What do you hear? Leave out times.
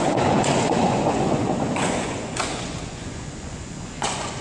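Softballs being thrown back and forth in a gym: repeated sharp knocks and thuds as balls are caught and hit the wooden floor, ringing in the hall.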